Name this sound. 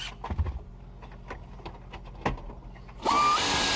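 drill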